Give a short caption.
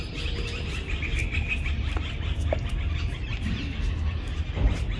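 A chorus of small birds chirping steadily over a low rumble of outdoor background noise, with a few faint ticks.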